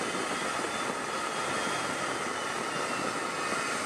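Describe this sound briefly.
Steady jet aircraft noise in flight: an even rushing sound at constant loudness, with a faint high whine that slowly wavers in pitch.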